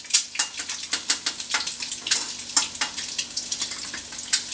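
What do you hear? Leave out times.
Four whole boiled eggs frying in hot oil in a kadai: a steady sizzle full of frequent sharp spattering pops, with a metal ladle turning the eggs now and then.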